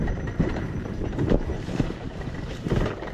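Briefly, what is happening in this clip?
Off-road enduro ride over rough ground: irregular knocks and rattles over a continuous rumbling noise.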